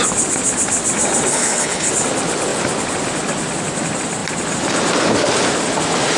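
Crickets chirping in a high, rapid pulsing trill that settles into a steady high buzz. A single sharp click about four and a half seconds in.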